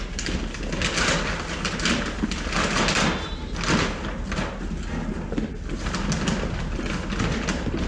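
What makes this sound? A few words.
sheep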